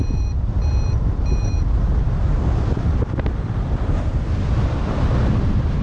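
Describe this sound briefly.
Steady wind rush from the airflow over the microphone of a paraglider in flight.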